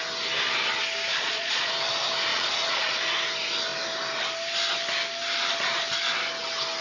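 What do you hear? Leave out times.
Vacuum cleaner running steadily in use, a constant motor whine under the rush of air, the airflow noise swelling and easing at times as it is worked.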